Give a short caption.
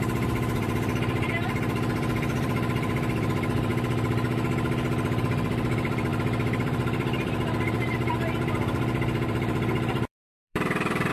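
Wooden passenger boat's engine running steadily at cruising speed, heard on board.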